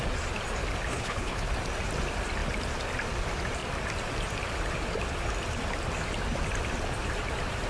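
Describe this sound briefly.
Steady rushing of running water, with small drips and ticks scattered through it.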